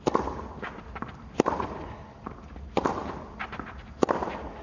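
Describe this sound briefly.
Tennis baseline rally on clay.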